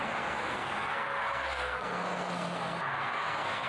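Street traffic: a steady rush of tyre and engine noise from passing cars, with a low engine hum about halfway through.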